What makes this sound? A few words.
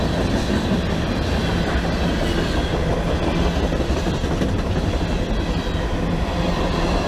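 freight train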